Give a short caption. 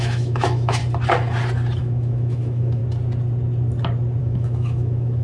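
A fork scraping and tapping whipped topping out of a plastic tub into a mixing bowl: a few short scrapes and clicks.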